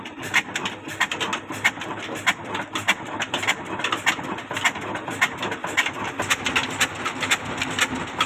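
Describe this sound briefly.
Ruston Hornsby stationary diesel engine running at a steady speed with a quick, even knocking beat, driving a tube-well pump by a flat belt. Water gushes from the pump's outlet pipe into a brick tank.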